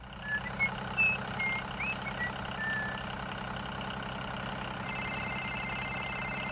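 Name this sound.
tractor engine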